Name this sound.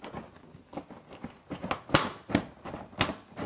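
bumper clips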